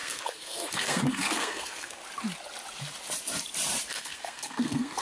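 Irregular splashing and sloshing in shallow pond water as someone wades and gropes for fish. The loudest splashes come a little over a second in.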